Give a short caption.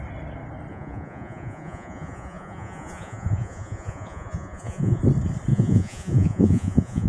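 Steady outdoor background noise.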